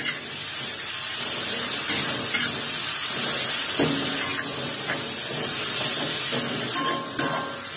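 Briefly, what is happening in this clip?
Dried Medan anchovies frying in a wok, a steady sizzling hiss, while a metal spatula stirs them with repeated scrapes and knocks against the pan. They are being fried until dry.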